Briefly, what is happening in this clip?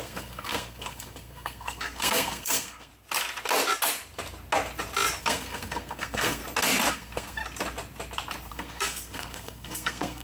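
Plastic covers of an HP laser printer being fitted back on by hand: scattered sharp clicks and knocks as the panels are pressed and their tabs snap into place.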